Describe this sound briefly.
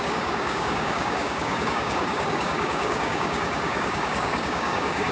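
Mobile rice mill running steadily: an engine with a large flywheel belt-driving the rice huller and polisher, giving a loud, even machine noise with a fast, regular engine beat under it.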